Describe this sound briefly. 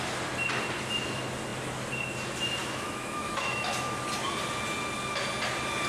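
Driverless electric pallet trucks (automated guided vehicles) moving loaded pallets.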